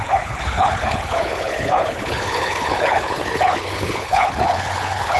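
A dog barking repeatedly, about two short barks a second, over a steady low vehicle engine hum.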